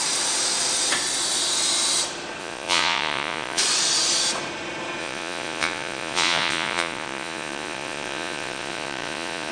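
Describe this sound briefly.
Rotary terrazzo tile press machine running.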